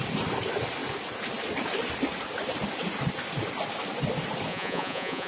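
Steady rush of a shallow, stony river, with small splashes and drips as hands rinse a fish in the water.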